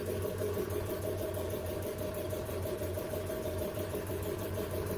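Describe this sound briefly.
Belt-driven reciprocating air compressor running steadily, a continuous mechanical hum with a fast, even pulsing.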